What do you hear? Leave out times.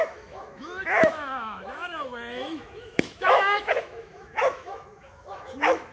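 Young Airedale terrier barking repeatedly in short bursts, with yips and whining calls between the barks, as she works up to a bite.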